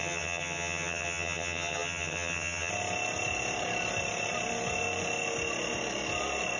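Motor-driven spray pump running steadily, feeding a hand-held spray wand on a hose.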